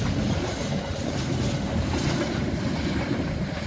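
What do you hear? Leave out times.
Freight train of container and flat wagons rolling past close by: a steady, loud rumble of steel wheels on rail, with occasional sharp clanks.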